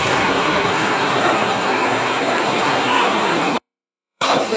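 Steady rush of fast-moving river water against the boat. It cuts out for a moment near the end, and a quieter stretch of water follows.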